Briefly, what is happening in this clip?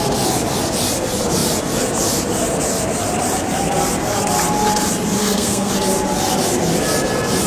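Whiteboard eraser rubbed back and forth across a whiteboard, wiping off marker writing in quick, evenly repeated strokes.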